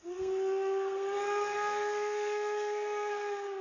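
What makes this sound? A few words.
steam whistle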